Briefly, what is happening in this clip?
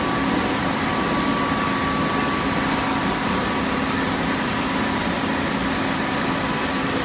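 TCM fully automatic horizontal hydraulic baler running: a steady machine hum with a few faint whining tones that come and go.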